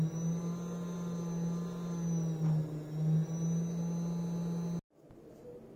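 A 250 W, 12 V permanent-magnet DC motor with a pulley on its shaft running free at speed, a steady hum with a high whine, edging up in speed as the supply voltage is turned up past 20 volts. The sound cuts off suddenly about five seconds in.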